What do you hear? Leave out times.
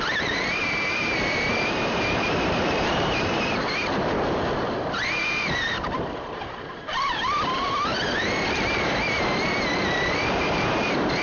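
Onboard sound of an RC short course truck racing on dirt. The motor and drivetrain give a high whine that rises and falls with throttle and drops sharply a few times as the truck slows for corners. Under it runs a constant loud rattle of chassis and dirt noise.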